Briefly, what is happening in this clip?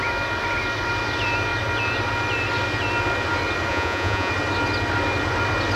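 A train hauled by four diesel-electric locomotives working hard up a grade, a low engine rumble growing steadily louder as it approaches, with a steady whine above it.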